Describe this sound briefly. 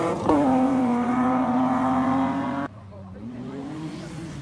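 Rally car engines at full throttle on a gravel stage. The pitch climbs through each gear and drops at every shift, again and again as the cars approach.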